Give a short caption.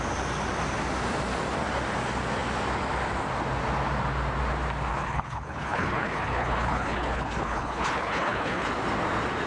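Steady road traffic noise from cars and a city bus driving past on a multi-lane road, with a deeper rumble now and then as heavier vehicles pass.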